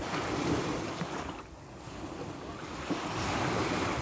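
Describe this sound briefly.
Sea waves breaking.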